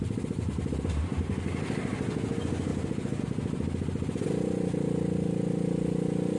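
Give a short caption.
Suzuki Satria FU's 150 cc single-cylinder four-stroke engine revving through its stock muffler, hollowed out to a racing sound.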